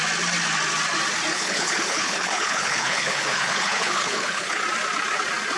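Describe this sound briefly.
A vehicle engine idling steadily.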